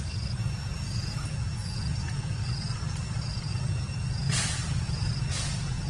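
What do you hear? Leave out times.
Forest ambience.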